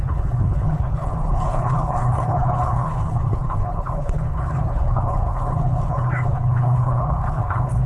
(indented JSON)
{
  "title": "Brooklyn Bridge, New York, Low Cables",
  "latitude": "40.71",
  "longitude": "-74.00",
  "timezone": "GMT+1"
}